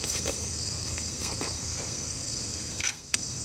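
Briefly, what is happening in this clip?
Crickets chirring steadily in a continuous high trill.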